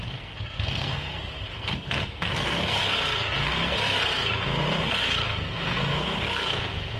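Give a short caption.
1941 Harley-Davidson Knucklehead V-twin engine running on its first start after years of sitting.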